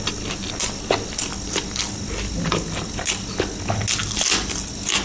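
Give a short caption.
Close-miked eating: chewing mouthfuls of luchi (puffed deep-fried flatbread) dipped in paneer curry, with many irregular sharp wet mouth clicks and crunches.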